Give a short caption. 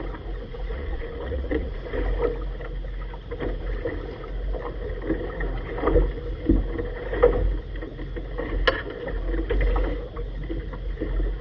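Small boat under way through choppy water: a steady low rumble and wash, with irregular slaps and splashes of water against the hull.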